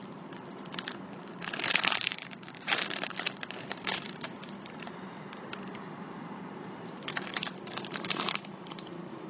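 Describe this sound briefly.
Clear plastic packaging crinkling in irregular bursts as a bagged toy is handled and turned over, with quieter stretches in between.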